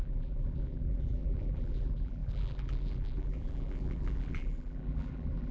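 Tram running, heard from inside the car: a steady low rumble with a faint steady whine and a few sharp clicks.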